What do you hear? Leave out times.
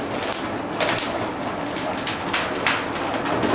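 Dry Christmas tree burning.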